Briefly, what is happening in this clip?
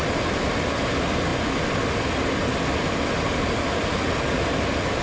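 Steady cockpit noise of a HondaJet on approach: the rush of airflow over the cockpit and the hum of its two GE Honda HF120 turbofans, even in level, with no change throughout.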